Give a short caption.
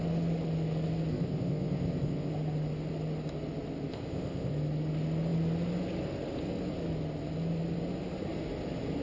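Jeep TJ's engine running steadily as it drives along a dirt trail, its pitch rising and falling with the throttle, over a rumble of tyres and jolting.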